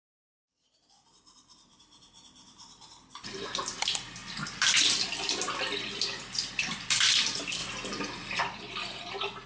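Water running from a bathroom tap into a ceramic washbasin, splashing as hands are rinsed under the stream. It starts about three seconds in and stops just before the end.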